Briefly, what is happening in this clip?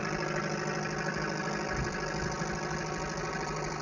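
Fishing boat's engine running steadily, a continuous hum.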